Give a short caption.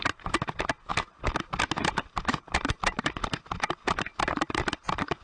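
Rapid, irregular rustling, brushing and knocking as a person runs through tall grass with a body-worn action camera. The grass sweeping past and the jolts of each stride hit the microphone.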